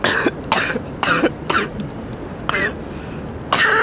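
A man coughing and puffing in about six short, breathy bursts, out of breath from exercise.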